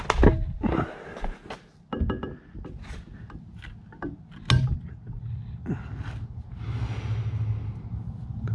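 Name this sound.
power tool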